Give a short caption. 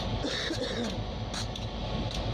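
Diesel switcher locomotive's engine running with a steady low throb.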